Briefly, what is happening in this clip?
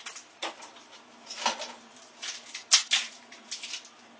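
Plastic sleeves of freezer ice pops crinkling and rustling as they are handled and rummaged through in a chest freezer.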